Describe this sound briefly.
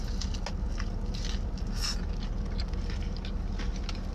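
Close-miked eating: food being chewed and bitten, with many small mouth clicks and a few sharp louder clicks, over a steady low hum.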